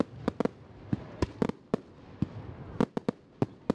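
Fireworks display going off: a rapid, irregular string of sharp bangs and crackles, about four a second.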